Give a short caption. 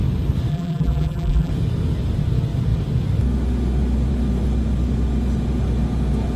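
Steady cabin drone inside an Embraer ERJ190 airliner in flight: engine and airflow noise with a low hum.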